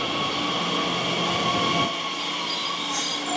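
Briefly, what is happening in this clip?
Bombardier Talent 2 electric multiple unit moving along the platform: a steady whine from its electric traction equipment with wheel squeal over the running noise.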